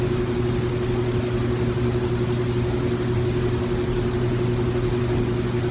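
Room tone: a steady low hum with a faint hiss, unchanging throughout.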